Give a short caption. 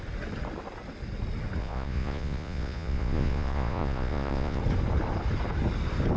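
Wind buffeting the camera microphone, mixed with a mountain bike's tyres rumbling over loose, dusty dirt on a fast descent.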